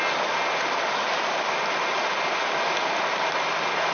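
Steady rushing noise of river water. A metal detector's tone trails off in the first moment.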